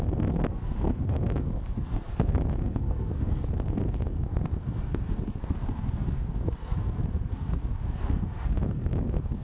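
Wind noise on the microphone of a camera carried on a moving road bike: a loud, continuous low rumble with frequent irregular buffeting pops.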